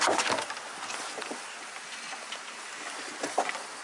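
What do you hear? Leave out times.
A motor-driven winch on an A-frame gin pole runs in three stretches, stopping suddenly each time, as it hoists a strapped log up onto the wall. Sharp knocks and clatters of the log and rigging come in the pauses between runs.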